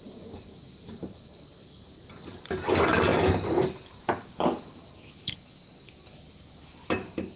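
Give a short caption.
Screwdriver, small screws and parts clicking and clinking against an aluminium heatsink and circuit board as power transistors are screwed down, in scattered taps.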